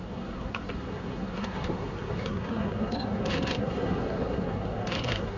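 Camera shutter firing in short bursts of rapid clicks, a cluster every second or two, after one sharp single click about a second in, over a low steady background rumble.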